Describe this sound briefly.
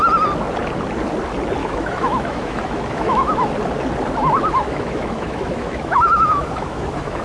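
A cat meowing repeatedly.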